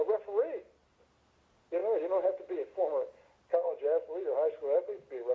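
Speech only: a person talking, with a pause of about a second near the start.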